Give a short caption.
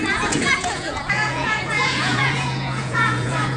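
Many children's voices chattering and calling out over one another, the sound of a crowd of children at play.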